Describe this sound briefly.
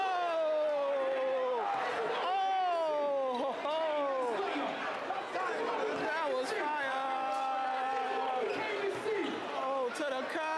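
Crowd of basketball spectators shouting and talking over one another, with many voices rising and falling at once and occasional sharp knocks from play on the court.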